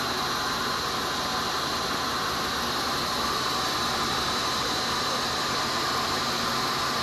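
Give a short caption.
Large band sawmill ripping a teak beam: a loud, steady hiss of the blade cutting through the wood over the running machine.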